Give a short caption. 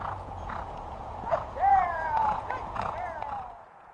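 A motor running steadily with a low hum, under muffled voices talking.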